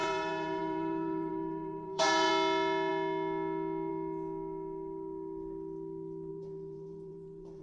Opatje selo, Miren, Slovenija - audio Church Bell On Sunday At 7am In Opatje Selo
The clock and wake-up call on Sundays at 7am from local church.
Recorded with ZOOM H5 and LOM Uši Pro, AB Stereo Mic Technique, 40cm apart.
9 February 2020, 06:59